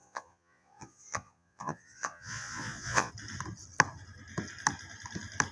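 Kitchen knife slicing through set jelly in a plastic box, its blade tapping against the box's bottom in about a dozen sharp, uneven clicks. A steady background hum comes in about a third of the way through.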